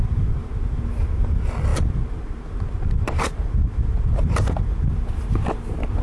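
A cardboard package being opened: about seven short scraping strokes on the box and its packing tape, over a steady low rumble from the camera being handled close to the box.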